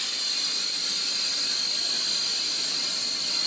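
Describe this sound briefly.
CNC plasma torch cutting steel plate.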